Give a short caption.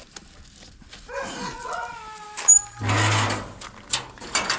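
Pit bull whining in two long, drawn-out cries that fall slightly in pitch.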